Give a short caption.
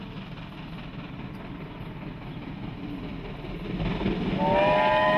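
Steam locomotive 70000 Britannia, a BR Standard Class 7 Pacific, approaching at speed with its train.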